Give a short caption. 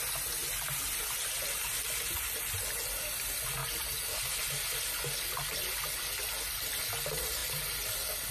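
Kitchen tap running water over mung beans in a metal mesh strainer, rinsing them into a bowl in a steel sink.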